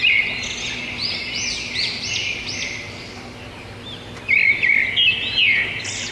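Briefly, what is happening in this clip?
Wild songbirds singing, with chirps running throughout.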